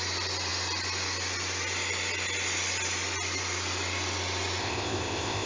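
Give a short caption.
Atlas Copco XAS37 portable diesel air compressor running steadily: a constant low engine hum under a steady high hiss.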